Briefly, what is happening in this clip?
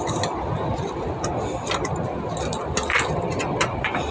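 Scattered light metallic clicks and ticks from a spoke wrench turning a spoke nipple and knocking against the wheel's steel spokes, as a newly fitted replacement spoke is tightened.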